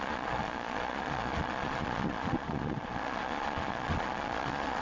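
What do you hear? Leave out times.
Steady mechanical hum like an engine running.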